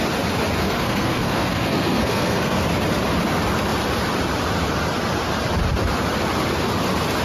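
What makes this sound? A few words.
waterfall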